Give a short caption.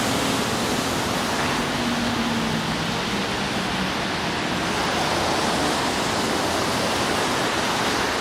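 Steady city road traffic: car tyres hissing on a wet road with engines humming underneath, swelling now and then as vehicles pass.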